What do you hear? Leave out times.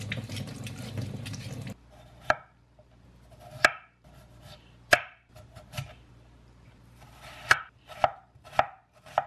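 A knife trims and peels an onion over a stainless steel sink, with crisp cuts and rustling skin.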